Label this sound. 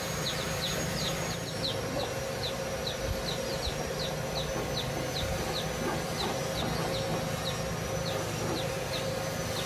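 chirping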